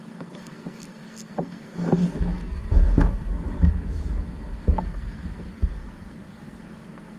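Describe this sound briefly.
Scattered knocks and clunks on a fishing kayak's hull as gear is handled aboard.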